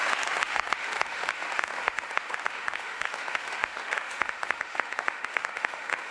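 Audience applauding: a dense patter of many hands clapping, fullest at the start and thinning slightly over the next few seconds.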